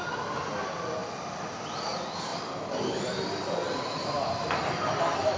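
Electric 2WD RC cars running on the indoor track: a high motor whine that rises in pitch as a car accelerates, over steady running noise, with a sharp click about four and a half seconds in.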